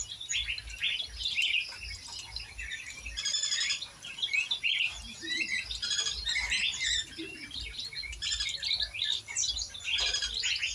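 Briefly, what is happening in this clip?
A flock of small aviary birds chirping continuously, many short high calls overlapping.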